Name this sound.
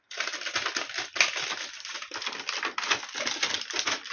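plastic bag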